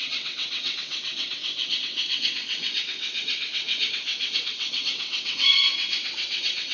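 DCC sound decoder with a Wheeltappers sound file for a model J70 0-6-0 steam tram engine, played through the model's small speaker: quick, even steam chuffs as the loco runs. A short whistle toot comes about five and a half seconds in, and a longer whistle starts near the end.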